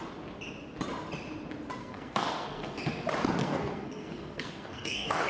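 Badminton rackets striking a shuttlecock in a singles rally: about five sharp hits a second or so apart, each echoing in a large hall, with short squeaks of court shoes on the floor between them.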